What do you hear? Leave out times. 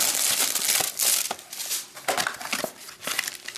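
Plastic shrink wrap crinkling and tearing as it is stripped off a small trading-card box, with the cardboard box flaps rustling open; a few sharp, louder rustles.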